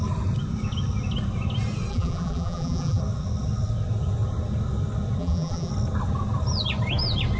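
Outdoor ambience: a steady low rumble with songbirds calling. A few faint chirps come early, and near the end a bird gives about four quick, loud slurred whistles, each dropping and rising again.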